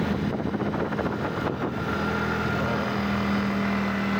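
Motorcycle engine running steadily under way, a constant hum that settles into an even pitch about two seconds in, over road and wind noise.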